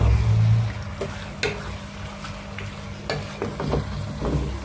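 Beef chunks being stirred with a wooden spatula in a hot pot of oil and fried spices. There is a light sizzle, and the spatula knocks against the pot, sharpest about one and a half and three and a quarter seconds in.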